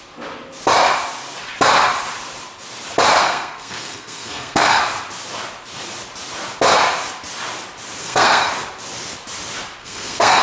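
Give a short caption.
Paint spray gun hissing steadily while coating a steel beam.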